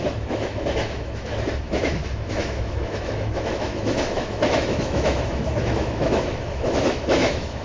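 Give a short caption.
LHB passenger coach running at speed, its wheels rumbling on the rails with frequent clicks and clacks over the track, heard from the open doorway of the coach.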